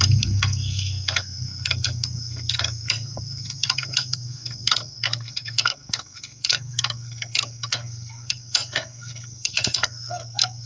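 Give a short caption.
Ratchet wrench clicking in short, uneven runs as it turns the nut of a bush puller, drawing the pivot bushing out of a motorcycle swingarm.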